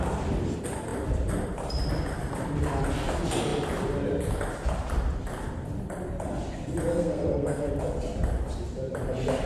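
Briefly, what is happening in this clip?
Indistinct chatter in a large hall, with scattered sharp clicks of a table tennis ball bouncing and a few brief high squeaks.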